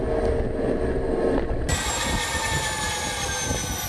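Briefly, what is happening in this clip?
Home-built gas turbine, made from a truck turbocharger, running on a jet-powered motorbike as it rides by: a loud rushing jet noise that builds as the bike approaches. Later its turbine whine falls steadily in pitch as the engine spools down.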